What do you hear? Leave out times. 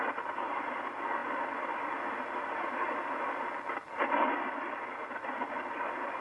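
Yaesu FRG-100 shortwave receiver giving out steady band static in upper sideband on 4870 kHz, a hiss held to a narrow voice-width passband, with no voice left on the channel after the numbers transmission's sign-off.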